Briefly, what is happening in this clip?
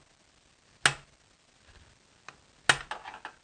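Hammer tapping a pry bar wedged against the inner end of a CV axle: about a dozen sharp metallic strikes at an uneven pace. They drive the axle's circlip to compress so the axle pops out of the front differential.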